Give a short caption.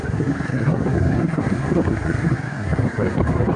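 Motorcycle engine running at riding speed, heard from on the bike, with gusty wind buffeting on the microphone and road noise from the rough surface.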